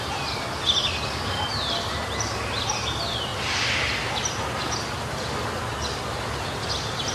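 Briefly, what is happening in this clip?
A chorus of wild birds chirping and calling with many short, quick calls throughout, over a steady low background noise.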